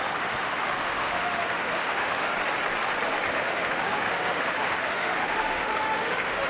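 Large theatre audience applauding, steady and unbroken.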